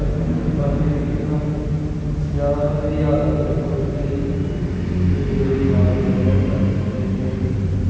Shiva Temple, Nakasero Hill, Kampala, Uganda - Morning offerings...
The early morning hum of Kampala resonates in the dome of the temple, the city market is buzzing in the streets all around, but here inside, the priest is following his routine of morning offerings and prayers… people are dropping in on the way to work, or to the market, walk around from altar to altar, praying, bringing food offerings, ringing a bell at each altar…
11 July, 07:10